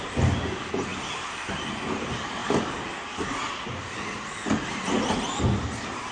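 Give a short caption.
Electric RC buggies running on a carpet track: brushless motors whining up and down in pitch with the throttle.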